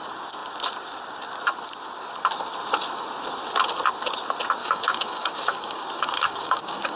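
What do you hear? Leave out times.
European greenfinches feeding on sunflower seeds at a feeder tray: a dense, irregular patter of sharp clicks and taps from beaks cracking husks and pecking at the tray.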